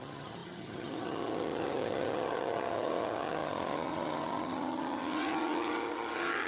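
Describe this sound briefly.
A pack of racing motorcycles accelerating past in a group, their engines climbing steadily in pitch as they get louder.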